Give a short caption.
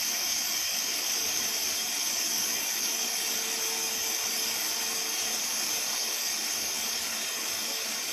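TIG welding arc on carbon steel pipe, a steady high-pitched hiss with a faint hum beneath it, running without a break.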